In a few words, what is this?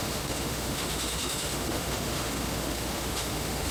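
marker pen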